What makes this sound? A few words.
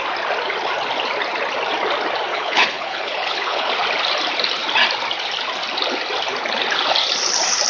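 stream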